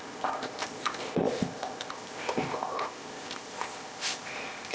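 Kitchen container handling: half-and-half being poured through a plastic funnel into a jar, with a couple of soft knocks as the carton and funnel are moved on the counter and a louder clatter near the end.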